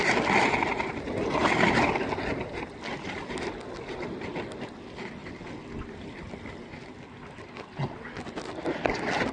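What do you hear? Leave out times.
Wind and water rushing over a wingfoiler's board and wing, picked up by a phone inside a life-jacket pocket, swelling and easing in waves.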